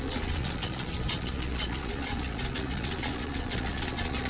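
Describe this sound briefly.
Tractor's diesel engine running steadily while driving, heard from inside the cab, with a constant fast rattle and clicking over the engine note.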